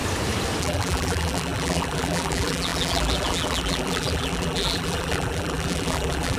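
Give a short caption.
Steady outdoor background hiss.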